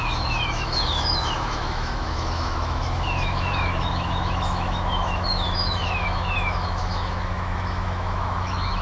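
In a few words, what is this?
songbird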